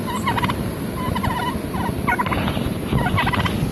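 Domestic turkey tom gobbling again and again, several quick rattling gobbles in a row, about one a second.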